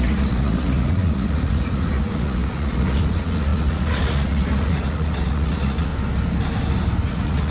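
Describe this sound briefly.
Bus diesel engine running at low speed, heard inside the cabin.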